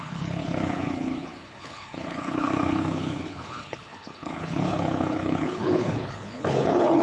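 Lions growling and snarling in a fight: a run of drawn-out growls about a second each with short gaps, the last and loudest near the end.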